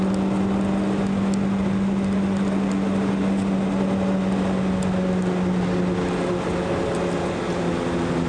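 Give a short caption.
Renault Clio's engine heard from inside the cabin, pulling hard under acceleration.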